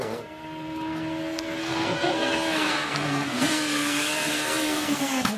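Rally car engine held at high, steady revs as the car drives hard along the stage, its pitch dipping briefly twice. Near the end a second rally car's engine takes over at a lower steady pitch.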